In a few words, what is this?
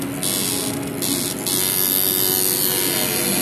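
tattoo machine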